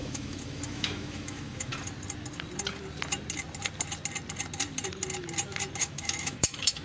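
Irregular small metallic clicks and taps as hands work the cover plate of a centrifuge bitumen extraction machine's bowl loose; they grow busier about halfway through, with one sharp clink near the end. A steady low hum runs underneath.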